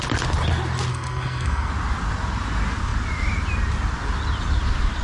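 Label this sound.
jump rope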